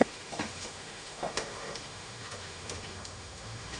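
Batter-coated sponge gourd pakodas deep-frying in hot oil in a steel pan: steady sizzling with scattered crackles and pops. The loudest sound is a sharp click just after the start.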